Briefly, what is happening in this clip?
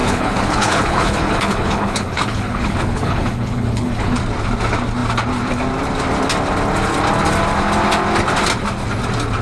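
Rally car engine heard from inside the cabin at speed, its pitch repeatedly climbing under acceleration and dropping at gear changes and lifts. Sharp clicks and clatter from the car running over a gravel road come through on top.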